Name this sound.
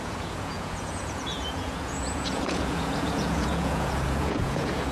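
ambience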